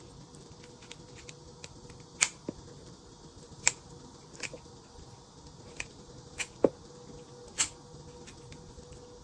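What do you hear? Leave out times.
Kitchen scissors snipping raw chicken meat and tendons off the drumstick bones: scattered sharp snips and clicks, with the wet squish of raw meat being handled.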